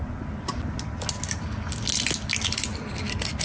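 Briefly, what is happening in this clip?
Metal spoons clicking and clinking against a glass mixing bowl while spices and cheese are added to beaten eggs and the mixture is stirred. The clinks come irregularly, with two dense runs of rapid clicks.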